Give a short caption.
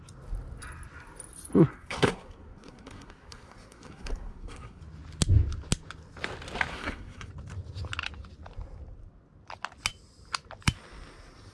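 Gloved hands rummaging through a cardboard box of loose papers: paper and cardboard rustling and crinkling.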